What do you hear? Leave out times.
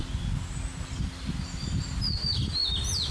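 Several small forest birds chirping and calling.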